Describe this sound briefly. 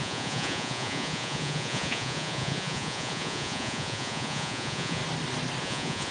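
Steady mechanical hum of a warehouse store's refrigerated display cases and ventilation.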